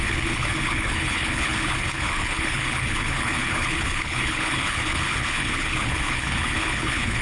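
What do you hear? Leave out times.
Steady road and wind noise of a moving vehicle.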